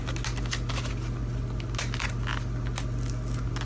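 Packaging of a set of gel pens being worked open by hand: crinkling and tearing, with a few sharp clicks and snaps. A steady low hum runs underneath.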